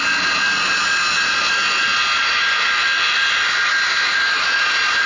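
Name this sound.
train horn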